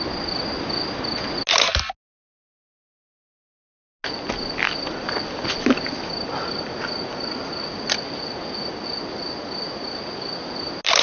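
Camera shutter firing twice, about one and a half seconds in and again near the end, each a short cluster of sharp clicks, with the sound cutting out dead after each. Behind it a cricket trills steadily at a high pitch.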